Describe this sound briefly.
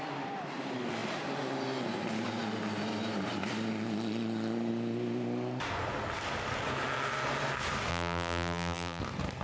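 Rally cars at full throttle on a tarmac special stage, engines revving hard with the pitch climbing and stepping back at each gear change as they pass.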